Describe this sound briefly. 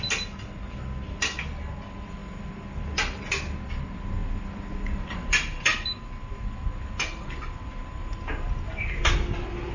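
Sharp clicks at irregular intervals as the RunCam 2 camera's buttons are pressed and the camera is handled on its mount, over a faint steady thin whine.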